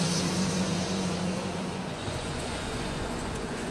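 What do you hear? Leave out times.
Road traffic.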